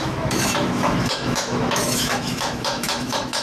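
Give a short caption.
A metal spatula chopping sliced mushrooms on a steel flat-top griddle.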